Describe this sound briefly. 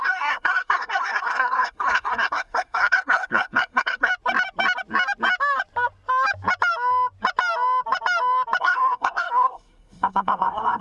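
Goose honking: a dense, continuous run of rapid honks and clucks.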